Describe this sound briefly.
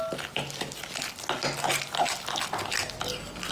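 A metal spoon scrapes and clicks against a glass mixing bowl in irregular strokes while stirring a thick flour-and-egg batter.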